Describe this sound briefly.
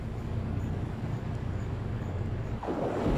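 Fishing boat at sea.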